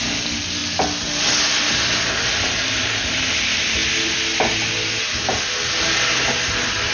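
Beef fillet frying in butter in a hot pan while poured cognac burns off in a flambé: a steady sizzle with a few sharp pops.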